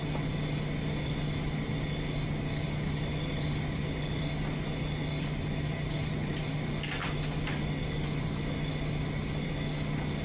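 Steady low background hum with an even hiss, and a few faint clicks: room or equipment noise with no distinct event.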